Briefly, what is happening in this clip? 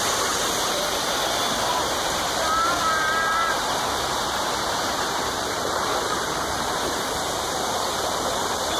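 Steady rush of running water at a swimming pool.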